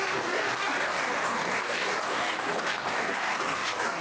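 An audience applauding, dense and steady clapping from many hands.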